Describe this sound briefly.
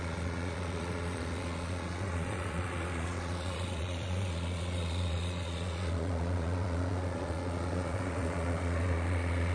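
CLAAS combine harvester running under load as it cuts and threshes oats: a loud, steady engine drone with the hum of the threshing machinery.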